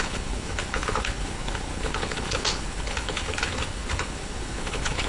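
Typing on a computer keyboard: irregular short runs of key clicks with pauses between them, over a steady low hum.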